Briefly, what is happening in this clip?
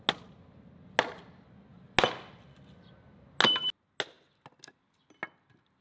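Hatchet splitting birch kindling.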